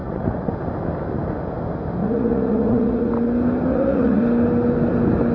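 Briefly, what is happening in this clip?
Motorhome and dump truck engines running hard as the two vehicles race, under heavy wind noise on the microphone.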